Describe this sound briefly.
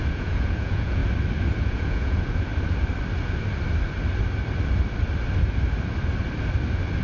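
Wind buffeting the microphone, a steady rumble over a hiss, with a faint steady two-note whine running under it.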